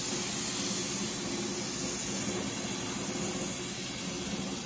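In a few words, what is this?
spray gun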